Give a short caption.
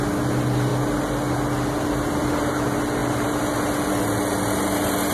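Model train rolling past on the layout track: a steady hum under a running rush of wheel and motor noise that grows a little louder as the locomotive and its freight cars come by.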